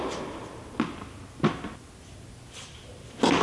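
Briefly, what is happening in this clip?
Tennis ball bouncing a few times on an indoor hard court.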